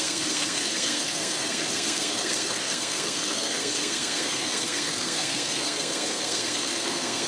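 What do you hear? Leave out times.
Shower water spraying and running steadily into a bathtub, an even hiss.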